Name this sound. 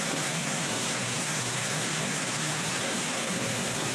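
foam nozzle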